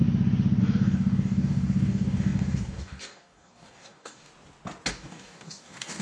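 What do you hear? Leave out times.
A small vehicle's engine running with a steady low drone.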